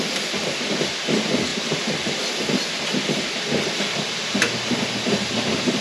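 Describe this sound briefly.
Pot of hot strawberry rhubarb jam mixture bubbling softly and steadily on the stove.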